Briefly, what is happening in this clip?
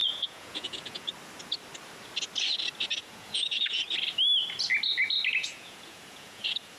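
Several songbirds chirping, whistling and trilling in woodland, calls overlapping throughout.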